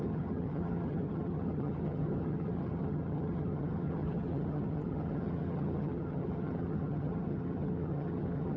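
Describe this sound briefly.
Airliner on takeoff: engines and rushing air making a steady, loud low rumble, with faint thin tones above it.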